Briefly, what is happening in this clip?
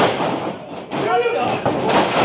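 Repeated thuds and slams of wrestlers hitting the ring mat and each other, over crowd shouting and chatter.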